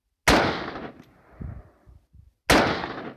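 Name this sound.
rifle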